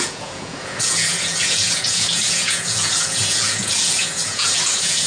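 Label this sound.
water tap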